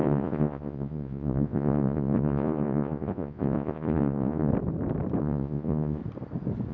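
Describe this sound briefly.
Wind buffeting the microphone in gusts.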